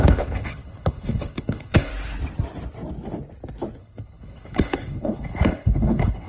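Plastic mesh-pocket trim bracket being worked loose from a Ford Bronco door panel by hand: several sharp plastic snaps and knocks amid handling noise, as the drilled-out plastic welds give way.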